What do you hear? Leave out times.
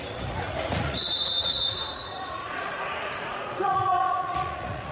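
Volleyball play in an echoing gym: sneakers squeaking on the hardwood court with the thud of the ball, and players and spectators shouting.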